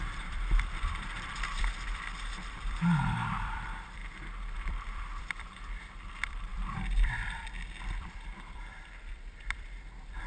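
Morewood Makulu downhill mountain bike rolling fast down a dirt and gravel forest track, heard from a helmet camera: a steady rumble of wind and tyres on loose ground with sharp clicks and knocks of the bike rattling over stones. The knocks are loudest at the start and the whole sound grows quieter as the bike slows.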